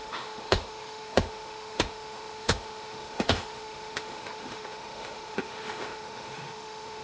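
Repeated blows of a hand tool beating an owl carcass on the ground to tenderize the meat, a sharp thud about every two-thirds of a second, weaker after about four seconds. A steady electrical hum runs underneath.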